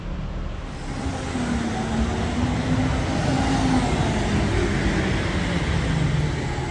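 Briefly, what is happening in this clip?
Busy city street traffic: a city bus and motor scooters going by with their engines running, over a background of pedestrians talking.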